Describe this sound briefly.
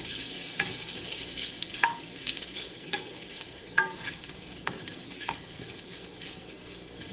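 Sliced beef sausage sizzling in a nonstick frying pan while a spatula scrapes and knocks against the pan, tossing the pieces.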